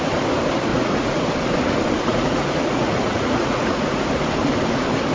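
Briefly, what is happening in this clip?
Small waterfall splashing steadily over rocks into a plunge pool, a constant rushing of falling water.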